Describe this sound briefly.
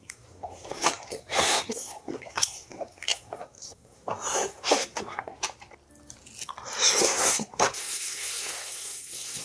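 Kitchen tap running steadily into a stainless-steel sink for long stretches, between bouts of short, sharp rustling as bunches of leafy greens are handled.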